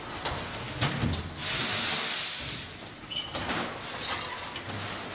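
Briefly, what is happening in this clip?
VP105 vertical form-fill-seal packing machine with linear weigher running its bagging cycle: steady mechanical clatter and clunks, with two long bursts of compressed-air hiss from its pneumatic cylinders.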